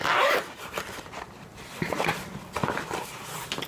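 The zipper of a small fabric makeup pouch pulled open in one short zip at the start, followed by a few faint clicks and rustles of the items inside being handled.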